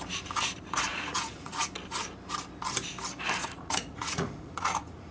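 Spoon scraping a congealed frozen dinner out of a plastic frozen-dinner tray into a glass coffee carafe: repeated short rasping strokes, about two or three a second.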